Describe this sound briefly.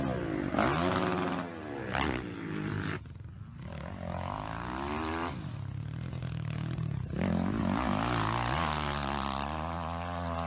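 Motocross dirt bike engines revving up and falling back again and again as the bikes ride the track, with a few abrupt cuts from one bike to the next.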